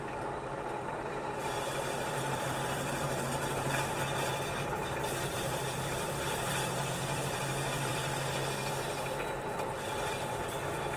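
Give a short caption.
Metal lathe running, turning a steel shaft as the cutting tool peels off chips: a steady mechanical drone with a low hum.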